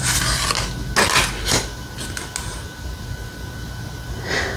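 Tarot cards rustling and sliding against each other as they are flipped through by hand, with a brief rasp a little after a second in and one sharp click just after it.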